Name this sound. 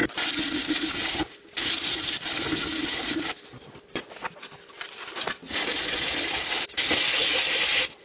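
sandpaper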